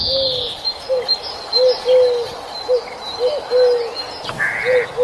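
Birdsong ambience: a dove cooing in repeated soft short-then-longer phrases, with thin high bird chirps above it and a crow cawing near the end.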